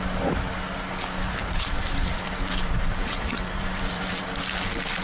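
Large knife cutting and prying the dry, charred husk off a roasted coconut: scraping and crackling of husk fibres, with several sharp knocks as the blade strikes and splits the husk.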